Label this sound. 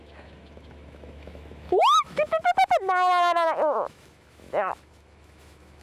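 shouting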